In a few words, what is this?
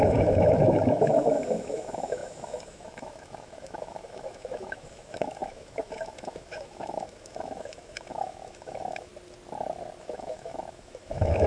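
scuba bubbles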